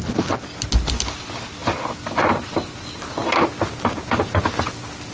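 Scattered metal clicks and knocks as loosened seat-mounting bolts are handled at the seat bracket and set down, with a sharp cluster of clicks about half a second in.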